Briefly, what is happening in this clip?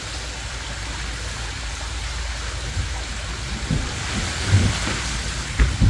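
Water dripping and pattering from a soaked, rolled area rug onto a plastic grated drain floor.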